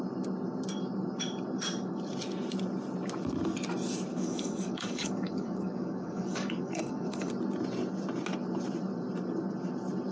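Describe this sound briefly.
Scattered small clicks and taps over steady background hum.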